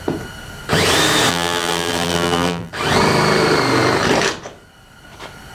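Power drill with a 7/16-inch bit boring holes through a Jeep's metal hood, in two runs of about two seconds and a second and a half with a brief pause between. Its whine sags slightly in pitch as the bit bites into the sheet metal.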